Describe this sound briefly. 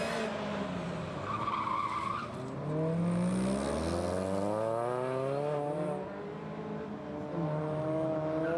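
Car engines on an autocross cone course, revving up and dropping back again and again as the cars accelerate and lift between cones. Tires squeal several times in the hard turns.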